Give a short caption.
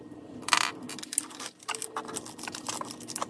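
Small clear resealable plastic bag crinkling and rustling as it is handled, with scattered light clicks.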